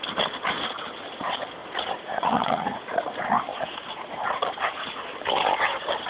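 Two dogs play-fighting, giving short, irregular bursts of dog vocalising, loudest about two and a half and five and a half seconds in.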